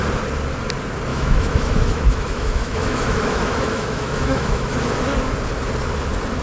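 Honey bees buzzing steadily in large numbers around an opened hive, stirred up as its honey frames are handled, with a low rumble underneath.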